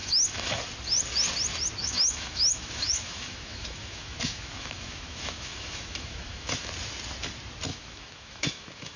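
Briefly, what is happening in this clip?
Axe chopping wood.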